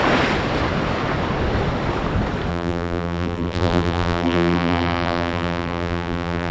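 Surf washing and churning against jetty rocks, with wind on the microphone. About three and a half seconds in, a thrown cast net lands on the water with a brief splash.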